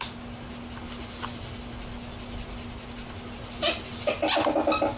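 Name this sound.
ferret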